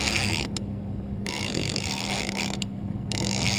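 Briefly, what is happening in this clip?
Fishing reel being cranked in spurts, its gears whirring, as a hooked lake trout is reeled up through the ice hole.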